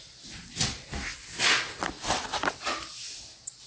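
Footsteps on a wooden floor, then two sharp clicks a little after halfway: the room's light switch being turned off.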